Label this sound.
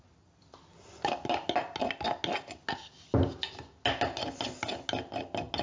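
mortar and pestle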